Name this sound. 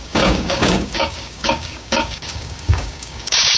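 crackling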